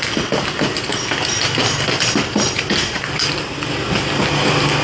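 Domino playing cards being picked up off a tabletop and handled: a run of irregular light clicks and taps, over a low steady hum.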